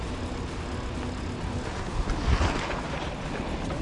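Wind buffeting an action-camera microphone over the rolling rumble of a Cube Analog hardtail mountain bike's tyres as it is ridden, with a louder, rougher stretch about two and a half seconds in.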